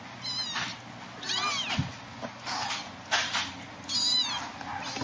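Kittens mewing: about four short, high-pitched mews that rise and fall, with brief scuffling noises between them as they move about.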